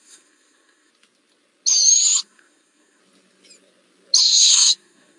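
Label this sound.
owlet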